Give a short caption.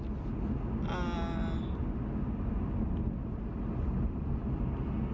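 Steady low rumble inside a car's cabin with the engine running.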